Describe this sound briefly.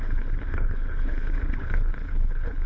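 Vehicle engine running at low speed while driving over a rocky dirt track, heard close up from the bonnet, with a steady low rumble and scattered short knocks and rattles from the wheels and body on the stones.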